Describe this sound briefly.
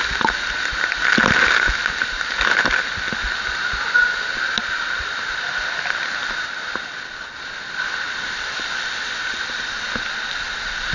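Water rushing and sloshing around a rider sliding down an enclosed tube water slide, with repeated sharp knocks as the rider bumps along the tube.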